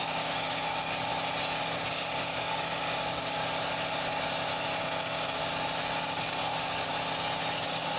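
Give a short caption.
Milling machine running steadily at a constant pitch, a steady hum of several tones with a high hiss.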